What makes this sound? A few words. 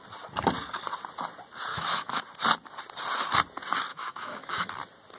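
sewing machine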